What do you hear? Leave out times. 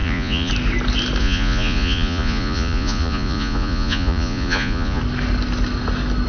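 A person eating instant noodles with chopsticks.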